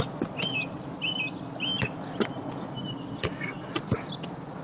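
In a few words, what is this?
football kick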